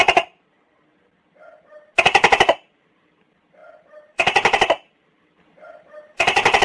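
Tokay gecko calling: four loud calls about two seconds apart. Each is a faint short note followed by a half-second rattle of rapid pulses.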